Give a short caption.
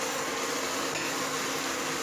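Khoya being scraped from a pan into a kadhai of carrot halwa.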